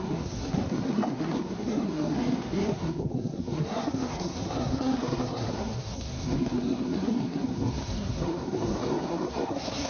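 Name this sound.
snowboard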